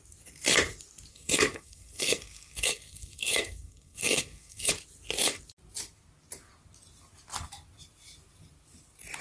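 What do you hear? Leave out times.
Opens with wind rumbling on the microphone.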